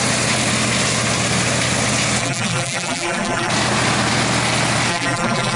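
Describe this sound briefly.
Engine-driven corn sheller running: a loud, steady mechanical din of the machine and its engine.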